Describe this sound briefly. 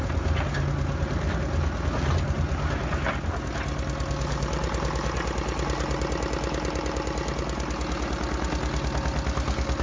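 Small stationary engine running steadily with a rapid, even beat, driving a 1937 Parker roller pan mixer.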